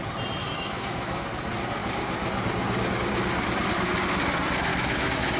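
Motorcycle engine running and picking up speed, its note and the road and wind noise growing steadily louder. A short high beep sounds near the start.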